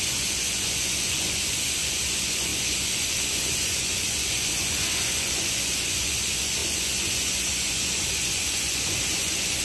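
Palm kernels pouring in a steady stream from a loading chute onto the heap in a truck bed, the gate opened wide: a continuous dense hiss, with a faint steady low hum underneath.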